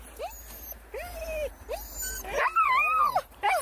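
Siberian huskies in sled harness whining and yipping in short cries that rise and fall in pitch, with a louder, longer whine a little past halfway.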